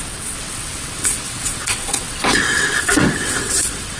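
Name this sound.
masking tape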